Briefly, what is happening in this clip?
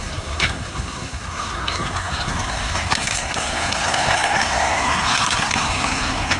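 LGB "Rusty" garden-railway model locomotive running on the track: a steady whirr from its motor and gears with sharp clicks from the wheels on the rails.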